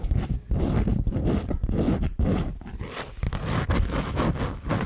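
Bee's Wrap packaging, a printed paper sheet, crinkled, rubbed and scratched with long fingernails right at the microphone, in quick irregular crackles and scrapes.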